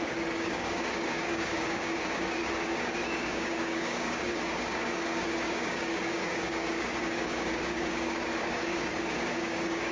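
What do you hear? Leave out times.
Screw air compressor running with a steady hum over a broad hiss.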